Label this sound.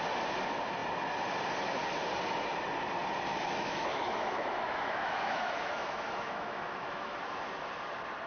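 freight train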